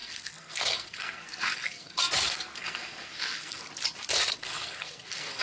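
Water sloshing and splashing in a steel basin as hands stir and rinse live crabs, with a few sharp knocks and splashes of crabs against the metal.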